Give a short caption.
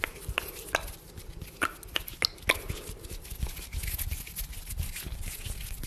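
Close-miked ASMR mouth sounds.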